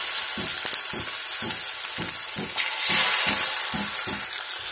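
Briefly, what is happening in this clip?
Masala-marinated fish pieces frying in hot oil in a kadhai: a steady sizzling hiss with fine crackle.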